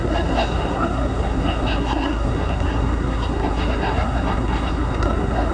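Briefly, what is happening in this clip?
A large flock of migrating geese flying overhead, many honking calls overlapping at once, over a steady low rumble.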